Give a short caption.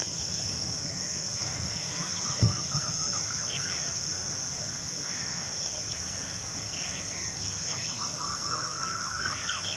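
Insects droning steadily at a high pitch.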